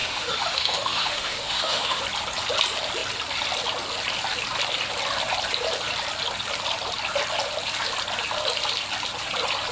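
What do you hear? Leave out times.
Water pouring into a koi pond, a steady splashing and trickling that churns the pond's surface.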